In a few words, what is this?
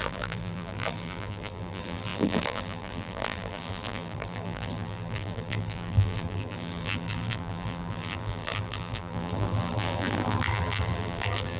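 ratchet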